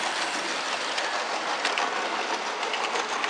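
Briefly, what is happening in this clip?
Model train running along garden railway track: a continuous rapid clicking and rattling of wheels over the rails.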